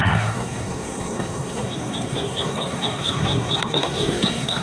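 A Cessna 182's engine noise dies away in the first second, leaving a rapid, even series of high animal chirps, about five a second, with a few sharp clicks.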